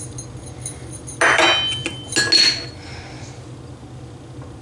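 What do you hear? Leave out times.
Stainless steel measuring cup clinking and knocking against a stainless steel mixing bowl while brown sugar is measured and tipped in. Scattered light clicks and scrapes.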